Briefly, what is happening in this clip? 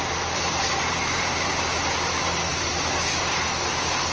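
Borewell drilling rig running steadily and loud during 6.5-inch bore drilling: a heavy engine drone under a constant noisy rush of drilling.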